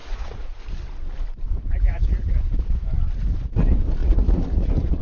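Wind buffeting the microphone, a loud low rumble that surges and eases in gusts, over water washing along the side of a moving boat's hull.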